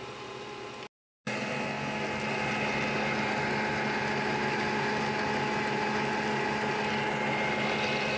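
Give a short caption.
Electric stand mixer running steadily, its wire whisk beating eggs and sugar into a sponge-cake batter.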